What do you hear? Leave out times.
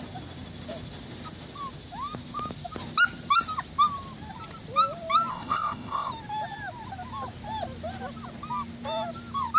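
A litter of white German Shepherd puppies whining and whimpering over one another, many short rising-and-falling cries.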